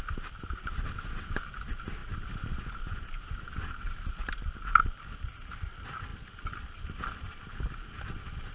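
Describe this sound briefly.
Mountain bike rolling fast down rough dirt singletrack: a continuous rumble of tyres and wind on the microphone, with a steady high buzz underneath and sharp rattles and clicks from the bike over bumps.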